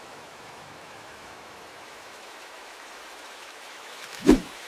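Soft steady sea-wave ambience, broken about four and a half seconds in by a short low thump, with a loud splash into water starting right at the end.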